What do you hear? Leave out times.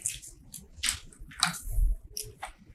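Paper rustling and short rasps as thread is drawn through and tied off on a hand-sewn paper notebook, with a few knocks on the tabletop.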